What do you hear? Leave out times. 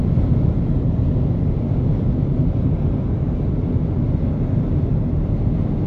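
Strong wind buffeting the microphone on an open shoreline: a loud, steady low rumble with no distinct tones.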